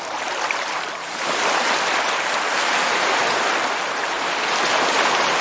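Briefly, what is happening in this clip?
Ocean surf.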